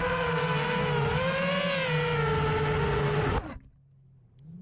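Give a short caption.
Astro X5 FPV quadcopter's T-Motor 2305 2400KV brushless motors and props whining, the pitch rising and falling sharply with the throttle.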